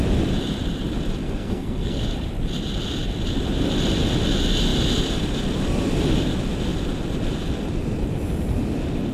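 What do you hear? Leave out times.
Airflow buffeting the action camera's microphone in flight under a tandem paraglider: a loud, steady low rushing that swells and eases in gusts.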